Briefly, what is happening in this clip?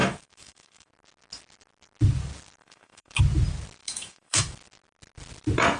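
K'nex plastic pieces being handled and snapped together: about five short clicks and knocks, spaced out, over near silence.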